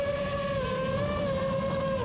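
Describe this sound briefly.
Quadcopter drone's motors and propellers whining.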